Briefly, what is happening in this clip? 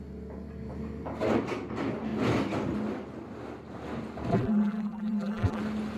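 SANY hydraulic excavator's diesel engine and hydraulics running steadily with a constant hum and whine while it works.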